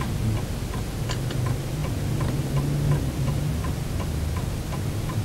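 Mechanical clock ticking steadily, about three ticks a second, over a faint low hum.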